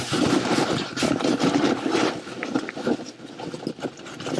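Packaging rustling and crinkling as hands rummage through a shipping box close to the microphone, dense for about two seconds, then thinning to scattered light clicks and rustles.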